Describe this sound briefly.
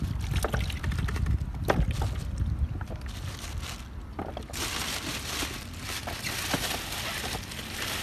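Water running from a garden hose into a plastic basin and sloshing as sapodilla fruit are dropped in and washed by hand, with scattered knocks and splashes.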